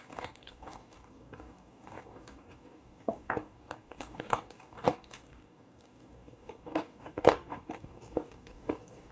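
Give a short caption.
A person biting into and chewing sauce-glazed grilled chicken drumsticks: many irregular crunchy bites and chews.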